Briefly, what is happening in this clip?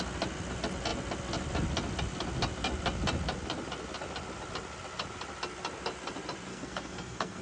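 Cat D3 crawler dozer's diesel engine running under load, with a rapid steady clatter of its steel tracks and several louder surges.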